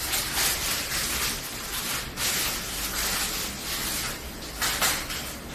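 Irregular rustling and scraping noises, with two sharper knocks about a second apart near the end.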